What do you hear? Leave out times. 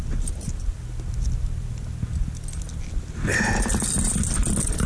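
Handling noise of a caught rainbow trout on a metal fish gripper: a steady low rumble.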